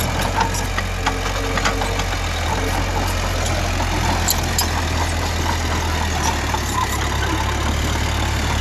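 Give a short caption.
Diesel engine of heavy earthmoving machinery running steadily, with scattered clanks and rattles over the rumble.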